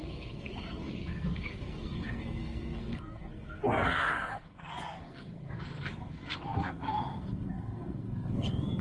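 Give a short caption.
A hooked snakehead being landed on a grassy bank. Rod, reel and grass handling noise sits over a steady low rumble.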